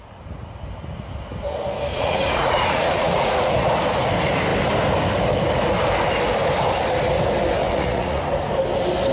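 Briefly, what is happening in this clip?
A Class 450 Desiro electric multiple unit passes close by.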